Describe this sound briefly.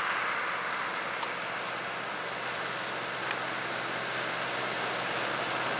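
A procession of tractors, a vintage Fordson among modern tractors, driving past on a road with their diesel engines running steadily.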